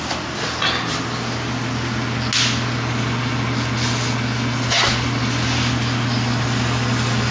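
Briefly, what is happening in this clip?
Aquarium canister filters, a Fluval FX5 and an Eheim Pro 3, running with a steady low motor hum that grows louder, with a few sharp clicks and knocks.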